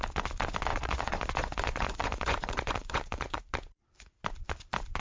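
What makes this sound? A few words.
cat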